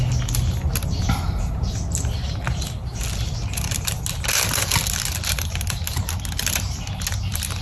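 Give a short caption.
Diamond painting drill pen picking up and pressing resin drills onto the canvas: small clicks and taps, with crinkling of the plastic canvas film and a few louder rustles.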